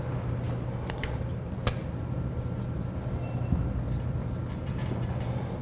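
Marker pen writing on a whiteboard: faint scratchy strokes through the second half, after a few sharp ticks near the start.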